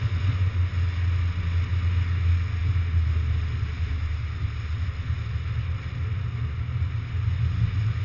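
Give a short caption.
A moving car heard through an action camera mounted outside the car: heavy wind buffeting the microphone over a low, steady road and engine rumble.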